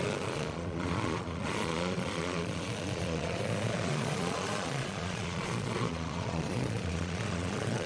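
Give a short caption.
Engines of several demolition derby cars running and revving at once, many pitches rising and falling over one another as the cars accelerate and back up.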